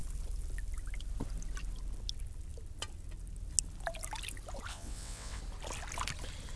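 Small trickles, drips and light splashes of water as a hand moves through a shallow rock pool, over a steady low rumble.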